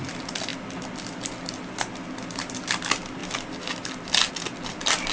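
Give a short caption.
Foil trading-card pack wrapper being torn open and crinkled by hand.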